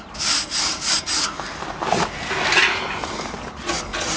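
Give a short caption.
Stiff-bristle hand brush scrubbing dry dirt off the fins of an air-conditioner condenser coil in fast, repeated scraping strokes.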